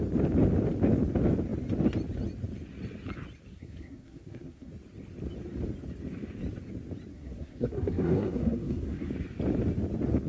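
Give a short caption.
Gusty storm wind buffeting the microphone, a low rumbling rush that swells and fades.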